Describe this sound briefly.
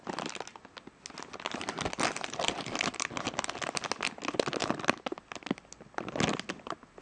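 Thin clear plastic bag crinkling and crackling in irregular bursts as fingers squeeze and work at it, with brief pauses between handlings.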